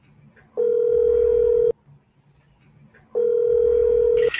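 Telephone ringback tone on an outgoing call: a steady beep about a second long, heard twice with gaps of about a second and a half, meaning the called phone is ringing and not yet answered. A brief rustle or voice comes in at the very end.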